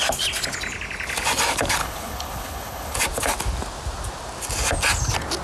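Chef's knife slicing peeled butternut squash into fry-shaped sticks on a wooden cutting board. Each stroke goes through the firm flesh and ends in a short knock on the board, a handful of separate strokes about a second or more apart.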